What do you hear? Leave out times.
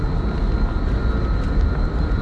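Outdoor background noise.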